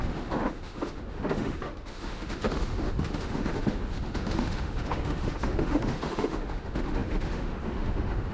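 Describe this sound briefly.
Commencal Meta SX V4 enduro mountain bike descending a dirt trail strewn with dry leaves: a continuous rumble of tyres on the ground with frequent knocks and rattles from the bike over bumps, and wind buffeting the microphone.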